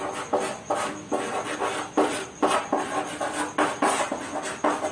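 Chalk writing on a chalkboard: an irregular run of short scratches and taps as letters are written, several strokes a second.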